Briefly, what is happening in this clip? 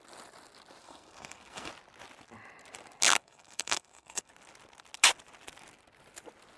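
Parcel packaging rustling and crinkling as it is handled and items are pulled out, with a few sharp clicks.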